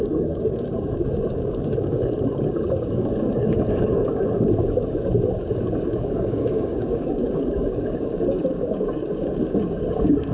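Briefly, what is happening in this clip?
Muffled underwater sound through a camera's waterproof housing: a steady low rushing of water.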